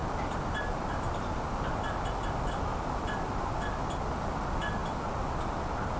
studio, Berlin-Treptow - emitter19 restroom
halogen lights and water
Berlin, Germany, 23 November 2012